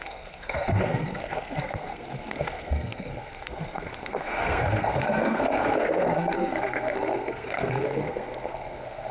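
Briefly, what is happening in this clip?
Muffled underwater sound picked up by a camera in a waterproof housing.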